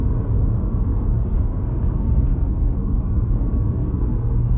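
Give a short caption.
Steady road and engine noise inside a car cruising at about 45 to 50 mph, a continuous low rumble with no sudden events.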